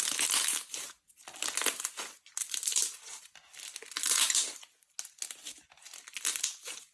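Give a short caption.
Slime being squeezed and stretched by hand, giving crisp crackling and popping clicks.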